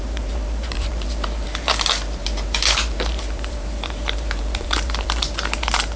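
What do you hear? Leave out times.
Plastic instant-coffee stick packet crinkled and torn, with scattered sharp clicks and taps as the coffee powder is shaken out over powdered sugar in a glass bowl.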